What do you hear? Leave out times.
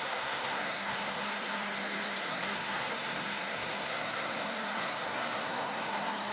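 Off-road buggy engine revving up and down rapidly several times as it climbs.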